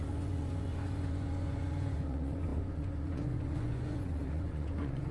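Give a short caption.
Kato crawler excavator's diesel engine running steadily at working revs.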